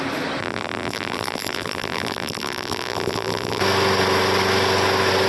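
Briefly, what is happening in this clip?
Walk-behind lawn mower's small petrol engine running.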